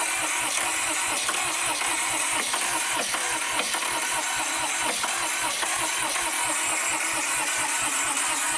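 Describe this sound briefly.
Massey Ferguson 1010 diesel engine cranking on its starter with starting fluid in the intake, turning over in steady, even compression pulses and trying to fire without catching.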